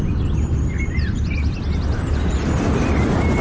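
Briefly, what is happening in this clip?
Outdoor nature ambience.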